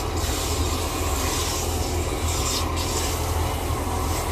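Water from a handheld shower head spraying and running over a wet dog's coat as it is rinsed in a bathtub: a steady hiss that dips briefly twice, over a low steady hum.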